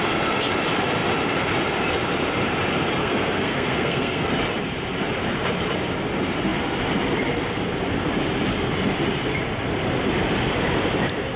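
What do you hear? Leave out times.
Freight train of open wagons rolling past: a steady loud rumble and clatter of steel wheels on the rails.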